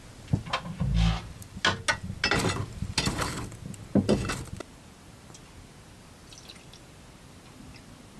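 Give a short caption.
Tea being made by hand in a small kitchen: a run of sharp clinks and knocks from a ceramic teapot, its lid and a china cup.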